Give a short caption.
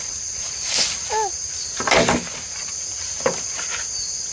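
Machete chopping green bamboo poles: irregular sharp cracks, some single and some in quick clusters, over a steady high-pitched drone of insects.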